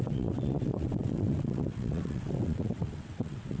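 Sandstorm wind buffeting the microphone: a loud, rumbling rush that surges and eases in gusts.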